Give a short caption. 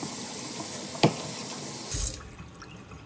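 Kitchen faucet running into a stainless steel sink.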